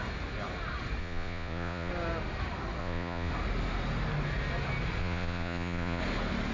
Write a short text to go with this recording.
at the Cinema entrance, Sony PCM D50 + Soundman OKM II